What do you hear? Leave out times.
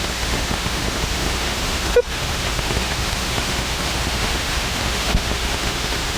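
Steady hiss with a low hum from an old film's optical soundtrack running through the countdown leader, broken by three sharp pops.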